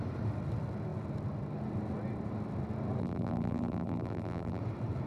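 Chevrolet C7 Corvette Stingray's 6.2-litre LT1 V8, heard from inside the car, holding a steady drone at part throttle around 3,500 rpm through a corner, with tyre and road noise underneath.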